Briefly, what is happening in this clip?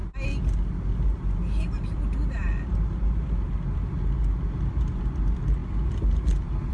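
Steady low rumble of road and engine noise inside a car's cabin at freeway speed, with faint voices now and then.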